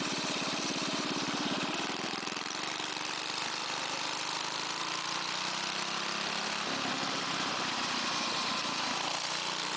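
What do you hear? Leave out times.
6.5 hp Tecumseh OHV single-cylinder engine on a mini bike, running through a straight pipe while the bike is ridden, its pitch rising and falling several times with the throttle.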